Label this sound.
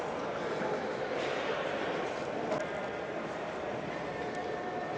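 crowd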